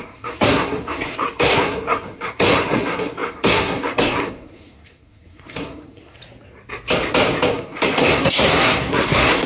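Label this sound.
dog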